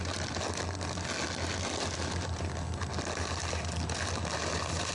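A snack bag crinkling and rustling as it is handled, in irregular bursts, over a low steady hum.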